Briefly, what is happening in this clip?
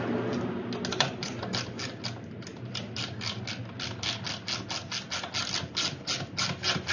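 Hand ratchet wrench clicking as it drives a docking-hardware bolt into a motorcycle's fender strut.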